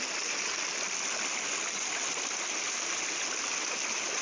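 River water rushing steadily over rocks and shallows, an even, unbroken noise with no change in level.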